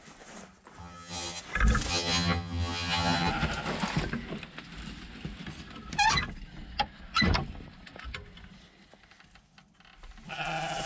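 Old wooden door being pulled open by hand: the hinges creak and the boards scrape and knock in several bursts, with a last drawn-out creak near the end.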